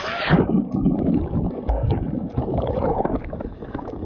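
Seawater heard through a camera dipped underwater: a splash as it goes under, then muffled gurgling, sloshing and rumbling of churning water and bubbles.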